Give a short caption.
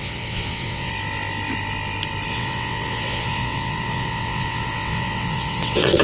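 A wooden rolling pin and board knocking now and then as paratha dough is rolled out and handled, a few sharp knocks in small clusters, over a steady faint hum.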